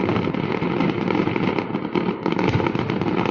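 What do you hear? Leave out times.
Fireworks display.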